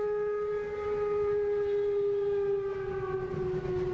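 A steam locomotive whistle blowing one long steady note, its pitch sagging slightly near the end.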